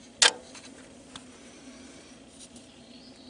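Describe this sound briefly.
Scattered clicks, clinks and knocks of a small socket ratchet and loose metal parts being handled while the air cleaner housing comes off a generator's carburetor.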